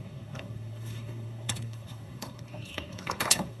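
Hand crimping tool clamping a gold-plated bayonet connector onto a wire: a few scattered metallic clicks, with the loudest cluster about three and a half seconds in, over a steady low hum.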